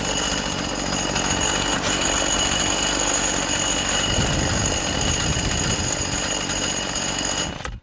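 McCulloch Virginia MH542P petrol hedge trimmer's small two-stroke engine running steadily with a high whine, then cutting off abruptly near the end as its stop switch is pressed.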